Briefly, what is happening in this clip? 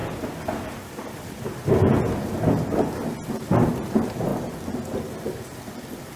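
Thunderstorm.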